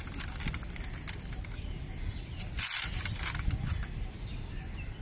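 A squad's rifle drill: about halfway through, one short, sharp crash of many rifles and hands striking together, a little ragged, over a low steady rumble and faint scattered clicks of rifle handling.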